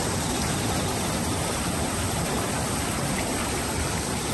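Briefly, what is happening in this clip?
Rain-swollen creek in flood, muddy water rushing along its channel in a strong current.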